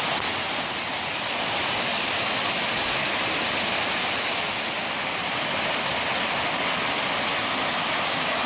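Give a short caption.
Stream water flowing steadily, a constant rushing.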